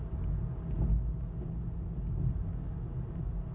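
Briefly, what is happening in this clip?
Car interior road noise at highway speed, around 75 to 80 mph: a steady low rumble of tyres and engine with a faint hum, broken by a few light thumps.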